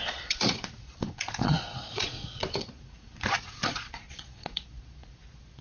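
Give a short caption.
Small clicks and crinkles from handling a plastic Bakugan figure and its clear plastic wrapper, with a few sharper ticks and taps as the figure is set down on a wooden tabletop.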